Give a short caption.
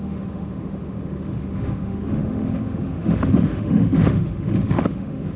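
Car driving along a city street: a steady low engine and road rumble.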